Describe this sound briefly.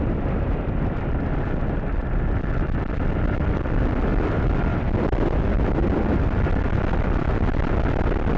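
Wind buffeting the microphone of a moving motorcycle as a steady roar, with the engine running faintly underneath.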